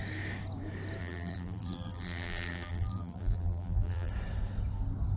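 Crickets chirping in an even rhythm, about three high chirps a second, with a few low thumps on the microphone about halfway through.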